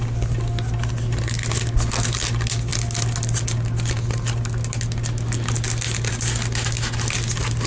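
Plastic wrapping of a sealed trading-card box-topper pack crinkling as hands handle it, with many small irregular crackles throughout.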